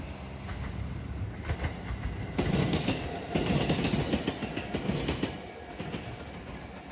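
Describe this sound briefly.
A train running past, its wheels clacking over rail joints in runs of rapid clicks.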